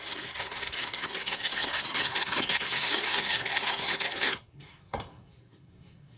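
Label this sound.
handsaw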